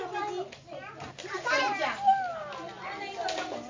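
Young children's voices chattering and calling out over one another while they play, with high-pitched, gliding voices and the loudest call about two seconds in.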